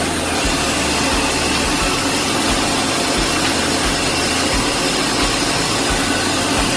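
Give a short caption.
Steady fan-like whir of a running appliance, with a few faint clicks of a serving ladle and spoon against plastic meal-prep containers.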